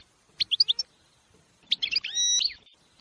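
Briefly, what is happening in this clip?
Caged finches singing: short high phrases of quick chirps and trills.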